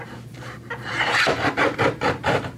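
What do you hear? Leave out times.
Guillotine paper cutter's steel blade scraping down through paper against the bed's cutting edge on test cuts, in three bursts of quick scraping strokes.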